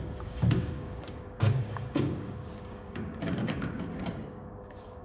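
Plastic water bottle and its screw cap being handled at a stainless-steel water refill machine: a series of separate clicks and knocks, about six over four seconds, as the cap is worked and the bottle is set on the dispenser's tray.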